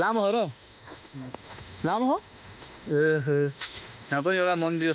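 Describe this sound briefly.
A steady, high-pitched drone of forest insects, with a man's voice coming in short bursts over it.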